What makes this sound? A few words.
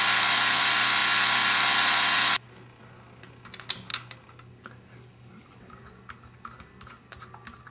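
film camera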